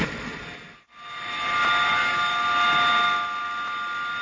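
Rescue helicopter running, with steady high whining tones over its noise. The sound cuts out briefly about a second in, then comes back.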